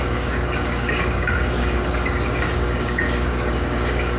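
Aquarium water circulation: faint irregular trickling and dripping plinks over a steady low pump hum, with one sharper plink about three seconds in.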